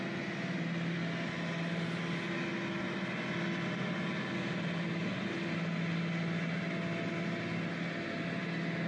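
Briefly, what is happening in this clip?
Self-propelled crop sprayer's diesel engine running steadily as it drives across a field spraying: a low, even hum over a broad hiss, slowly getting quieter as it moves away.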